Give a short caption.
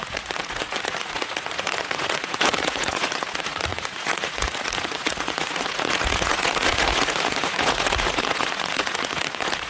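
Steady rain, with many separate drops hitting a surface as sharp little taps.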